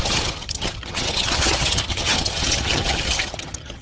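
Paper wrapping and a clear plastic bag crinkling and rustling as they are pulled off a boxed basketball, a continuous crackly rustle.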